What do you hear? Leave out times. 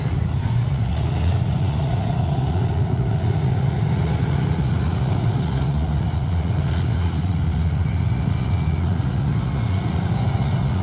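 Demolition derby cars' engines running together in a loud, steady drone through the heat.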